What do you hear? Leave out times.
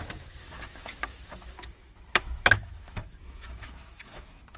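Plastic clips on a Peugeot 307 tail light's bulb holder being pried and snapped loose, with the plastic housing handled. There are several sharp plastic clicks and a stretch of rubbing and scraping.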